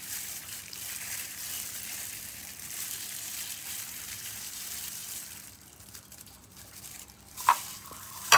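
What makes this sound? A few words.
dried seaweed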